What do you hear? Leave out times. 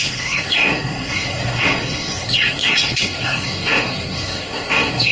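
Caged murai songbird chirping and calling in short, sharp notes throughout.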